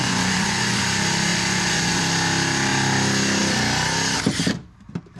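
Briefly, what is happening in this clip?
DeWalt 20V cordless drill spinning a 1¾-inch hole saw through fiberglass.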